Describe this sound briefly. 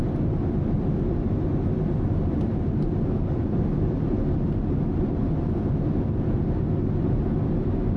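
Steady, low cabin noise of a Boeing 787 airliner in flight, heard from a passenger seat: the even drone of engines and airflow, with no change throughout.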